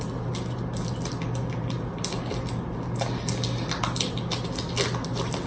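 Plastic shrink-wrap being peeled by hand off small metal tins: faint, scattered crinkles and scratches over a steady low hum.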